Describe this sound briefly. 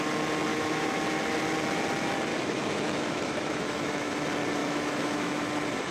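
Honda RS125 two-stroke single-cylinder racing engine running hard at speed, heard from onboard over a strong rush of wind.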